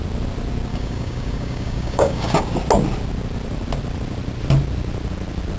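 A bowl knocking against a wooden table as bread dough is tipped out onto it: three sharp knocks a little over one and a half seconds in, the last the loudest, then a duller thud near the end.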